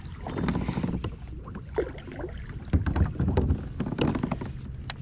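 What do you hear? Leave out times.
Irregular knocks, clicks and rustles of handling aboard a plastic fishing kayak as a baitcasting rod and reel are cast and worked, with a few sharper knocks standing out.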